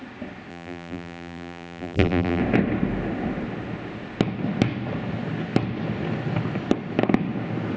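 Aerial fireworks salute bursting: a few faint pops, then a heavy boom about one and a half seconds in, followed by a string of sharp bangs with a rolling rumble between them.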